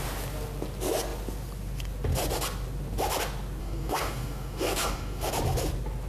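A brush loaded with oil paint rasping across stretched canvas in short strokes, about six of them, each a brief scrape.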